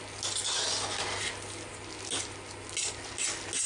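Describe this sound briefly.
Metal fork whisking mashed potato in a metal saucepan, scraping and clinking against the pan in spells of quick strokes with pauses between.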